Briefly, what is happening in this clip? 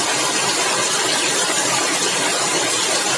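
Heavy rain falling on roof tiles, a dense, steady hiss with no single drops standing out.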